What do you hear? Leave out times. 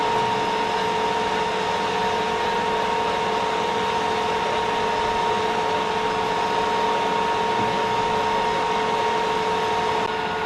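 Steady drone of running machinery with a constant high whine, an engine or motor held at one speed.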